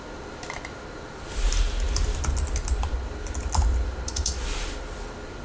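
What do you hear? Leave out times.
Computer keyboard typing in irregular bursts of keystrokes, with a low rumble during the louder stretches.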